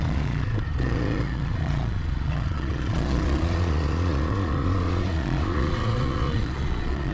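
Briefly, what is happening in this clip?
Four-stroke single-cylinder dirt bike engine under way on a trail, its pitch rising and falling again and again as the throttle is worked.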